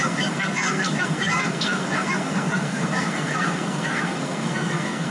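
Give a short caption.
A flock of geese honking, with many short overlapping calls that build up.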